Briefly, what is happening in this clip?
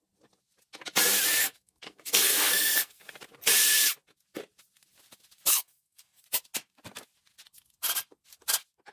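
Power tool run in about seven short bursts with a steady whine, undoing fasteners in a car's engine bay as the damaged front end is stripped. Light clicks and knocks from handling parts and tools fall between the bursts.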